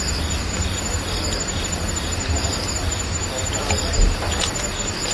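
Crickets chirping, a faint steady high trill, with a couple of soft clicks near the end.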